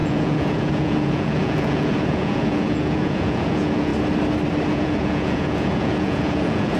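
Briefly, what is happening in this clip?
Series 313-1100 electric train running at steady speed, heard inside the driver's cab: continuous wheel-on-rail running noise with a steady low hum.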